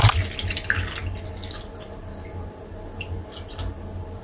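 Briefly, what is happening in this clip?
Cold broth poured from a plastic container into a glass bowl of vegetables.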